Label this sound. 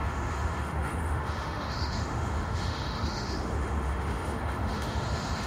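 crow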